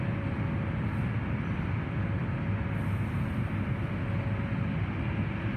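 MTR Changchun C-Train pulling out of an underground platform: the steady, low noise of the moving train.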